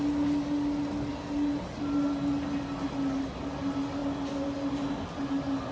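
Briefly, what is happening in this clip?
Automated people-mover train running, heard from inside the car.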